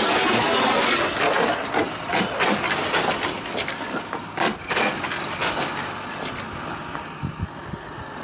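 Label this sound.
wooden blocks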